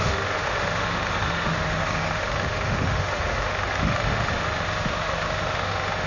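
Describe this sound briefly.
Engine of the machine working a MOLE tree transplanter, running steadily under load.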